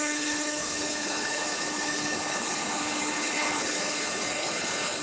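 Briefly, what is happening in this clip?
Marble CNC router spindle running steadily with a high whine, its engraving bit carving a marble slab under a spray of coolant water, over a continuous hiss.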